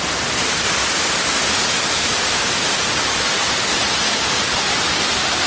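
Waterfall rushing steadily as it pours into a pool, growing a little louder toward the end.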